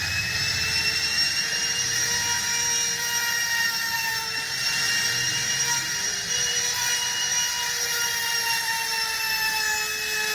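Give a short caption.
A handheld corded power tool's electric motor spins up to a high whine and runs steadily while working along a laminated board, its pitch sagging and recovering slightly under load.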